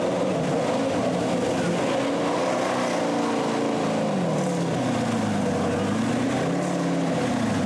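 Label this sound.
truck engine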